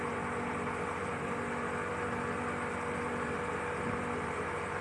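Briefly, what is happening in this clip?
Speedboat's outboard motor running steadily at cruising speed, a constant drone over the rushing churn of its wake.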